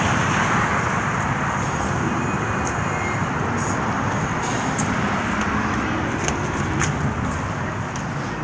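Steady roadway traffic noise, easing off near the end, with a few faint clicks.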